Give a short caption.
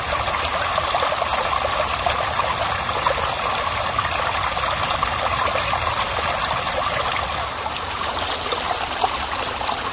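A shallow creek running and trickling over stones.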